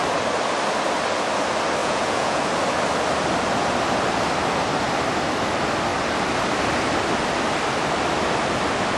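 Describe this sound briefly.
Steady, even rushing of ocean surf along a sandy beach, with wind on the microphone.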